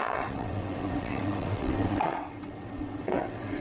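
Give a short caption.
A few sharp knocks of ceramic dishes being set down and moved on a granite countertop.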